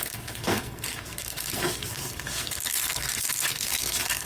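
Foil trading-card packs crinkling in the hands as they are lifted out of the box and handled, in irregular bursts that get busier over the last couple of seconds.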